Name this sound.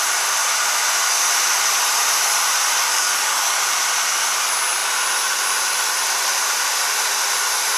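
angle grinder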